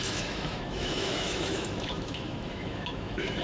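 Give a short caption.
Knife sawing through roast beef on a plate, with a fork holding it: soft rasping and scraping, broken by occasional light clicks of cutlery against the plate.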